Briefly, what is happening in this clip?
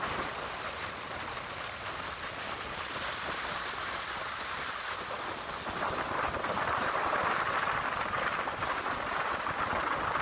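Steady rush of sea water and wind at a moving ship's bow.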